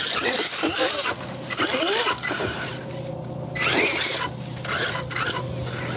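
RC rock bouncer's motor whining up and down in pitch with repeated bursts of throttle, mixed with sharp knocks and scrapes of its tires and chassis on rock.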